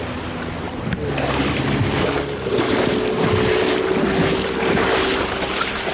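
Mini jet boat's 1053cc Yamaha four-stroke engine running under power, with water rushing and splashing and wind on the microphone. The engine note steps up and holds higher from about two and a half seconds in as the boat works to get back on step.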